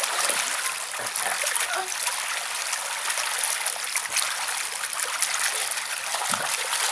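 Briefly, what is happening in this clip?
Pool water splashing under a swimmer's arm strokes.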